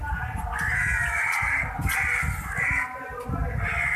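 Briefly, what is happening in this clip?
Crows cawing, a series of short calls one after another, over a low rumble on the microphone.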